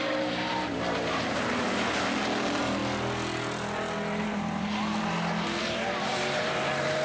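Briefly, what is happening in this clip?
Engines of several pickup race trucks running hard around an oval, their pitch rising and falling as they accelerate and back off through the laps.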